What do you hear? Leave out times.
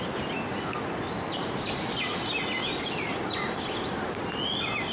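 Birds calling over a steady outdoor hiss.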